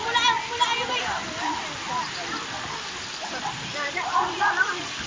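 Scattered voices and shouts of children playing in a water-park pool, over a steady wash of running and splashing water.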